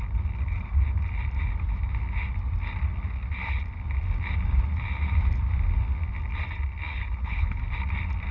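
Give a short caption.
Airflow rushing and buffeting over a camera mounted on top of an electric RC sailplane as it glides with its motor off.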